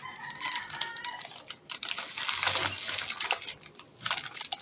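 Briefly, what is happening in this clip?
Plastic snack packets crinkling and rustling as they are handled, louder in a few bursts.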